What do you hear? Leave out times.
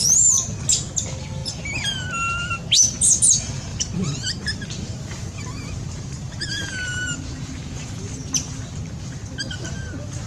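Baby long-tailed macaque crying.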